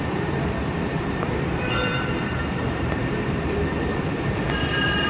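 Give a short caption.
Light rail train running through the tunnel station: a steady low rumble.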